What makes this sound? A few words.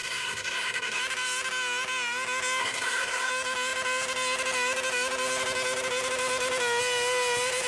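tractor engine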